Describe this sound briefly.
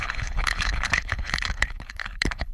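Metal leash clip and tag rings on a small dog's collar jingling and clinking close to a back-mounted action camera as the dog trots along, over a low rumble of camera handling noise and street traffic.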